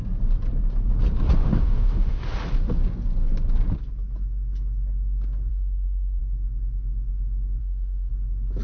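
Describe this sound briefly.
Land Rover LR3 driving on a dirt forest road: a steady low rumble of engine and tyres.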